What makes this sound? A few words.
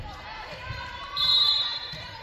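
whistle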